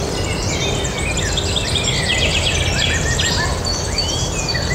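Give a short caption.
Several songbirds singing and calling in chirps, whistled slides and rapid trills.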